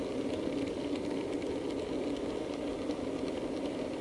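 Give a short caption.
Model diesel multiple unit running along its layout track, heard from on board: a steady whirring rumble of motor and wheels on rail.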